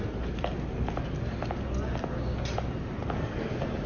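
Footsteps on a hard terminal floor at a walking pace, about two steps a second, over a low steady hum and the murmur of voices in the concourse.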